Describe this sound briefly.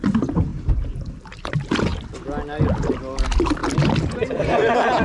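Water lapping and slapping against the hull of a drifting boat in irregular splashes, with low voices nearby.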